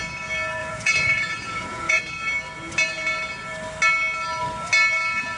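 Steam locomotive bell ringing, one strike about every second, each strike leaving a ringing, clanging tone, as the engine moves slowly.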